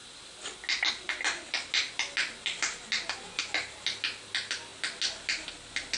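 A quick run of sharp clicks or taps, about four a second, starting about half a second in and cutting off abruptly near the end.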